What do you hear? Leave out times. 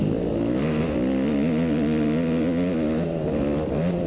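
Dirt bike engine running while riding.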